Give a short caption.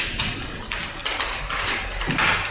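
Papers rustling and being handled on a table, with scattered light taps and knocks.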